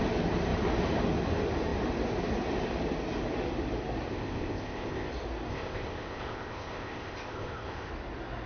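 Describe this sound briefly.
New York City subway trains in a station.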